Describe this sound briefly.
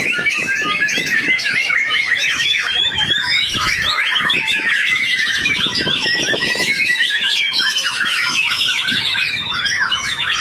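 Many white-rumped shamas singing at once, a dense unbroken tangle of quick overlapping whistles, chirps and trills.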